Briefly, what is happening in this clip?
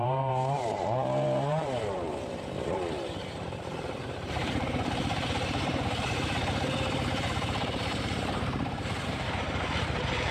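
Homemade circular sawmill ripping a log lengthwise into boards: the blade cuts through the wood with a steady, noisy rasp over the machine's running hum.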